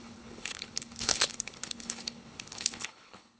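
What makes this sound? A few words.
plastic packaging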